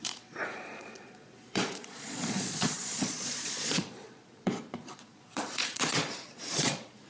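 A knife cutting packing tape on a cardboard box: a sharp snap, then a long scraping rip along the seam, followed by a string of short scrapes and knocks on the cardboard.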